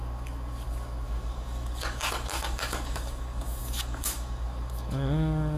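Tarot cards being shuffled and flicked by hand: a quick run of crisp card snaps about two seconds in, and one more snap a second later.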